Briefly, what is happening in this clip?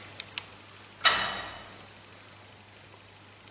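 Steel weight-stack plates of a multi-station cable gym machine clanking as the stack is worked and the cable bar pulled down and let back.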